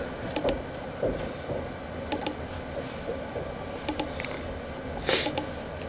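Computer mouse button clicked several times, each a short paired click of press and release, faint over room tone. A brief soft hiss comes about four and a half seconds in.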